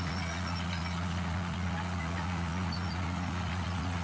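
Komatsu D63E crawler bulldozer's diesel engine running with a steady, even drone as the dozer pushes a pile of earth with its blade.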